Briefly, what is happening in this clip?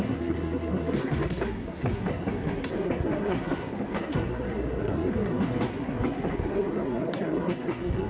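Passenger train running along the track: a steady rumble with the wheels clicking over the rail joints again and again.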